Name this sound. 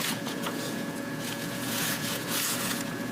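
paper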